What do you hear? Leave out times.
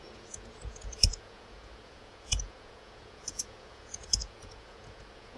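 Scattered clicks of a computer keyboard and mouse: a dozen or so short, sharp key and button clicks in small clusters.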